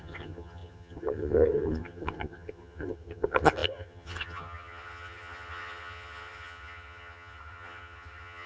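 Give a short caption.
Pool water splashing and bubbling as children jump in and swim, picked up by a GoPro in its waterproof housing as it goes under and above the water.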